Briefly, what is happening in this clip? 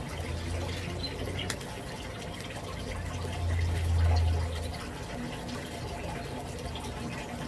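Backyard waterfall water feature running, a steady trickle and splash of falling water.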